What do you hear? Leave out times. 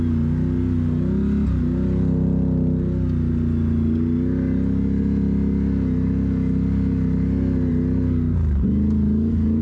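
Can-Am Renegade 1000 ATV's V-twin engine running steadily under throttle, its note dipping and climbing back a few times as the throttle is eased off and reopened.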